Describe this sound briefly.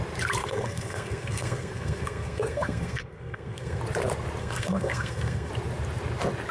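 Pool water lapping and sloshing at the waterline, with scattered small splashes and clicks.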